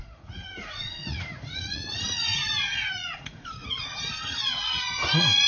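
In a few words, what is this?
kitten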